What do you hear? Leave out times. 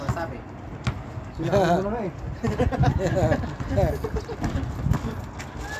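Players shouting to each other across an outdoor basketball court, with short sharp knocks of a basketball bouncing on concrete.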